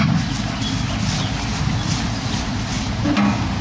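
A metal folding chair being handled and set down, giving a couple of sharp knocks near the end over a low rumbling background.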